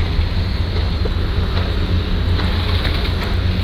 福澳碼頭, Nangan Township - walk into the cabin
In the dock, walk into the cabin